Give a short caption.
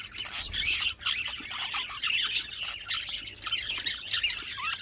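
Budgerigars chattering: a continuous, dense stream of quick chirps and warbling.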